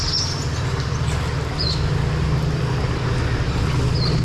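Wind rumbling on the microphone, unevenly, with a few short faint high chirps of small birds.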